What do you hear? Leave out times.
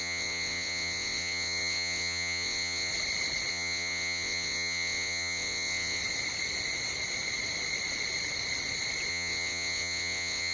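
Night insects such as crickets trilling in a continuous, unbroken high ring, over a faint steady hiss.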